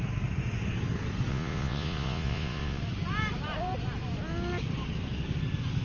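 Busy street-market ambience: a steady low rumble of traffic with indistinct voices of passers-by, which come through more clearly about halfway through.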